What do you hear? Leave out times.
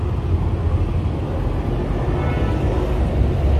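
Urban street ambience.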